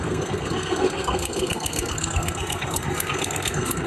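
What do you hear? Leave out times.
Boat engine running steadily, with a rapid, even knock.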